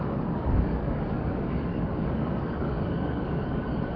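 A 209 series electric commuter train pulling away from the platform, heard from inside the carriage. There is a steady low rumble of the running train, with a faint, steady high whine over it.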